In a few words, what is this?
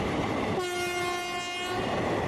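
passenger train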